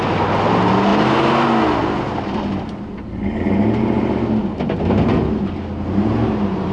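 Dodge Dakota pickup's V8 engine revving up and down several times as the truck is driven hard in circles on dirt. The engine is still running after an oxygen tank blew up in its bed.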